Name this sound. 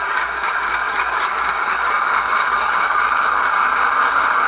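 model train sound decoder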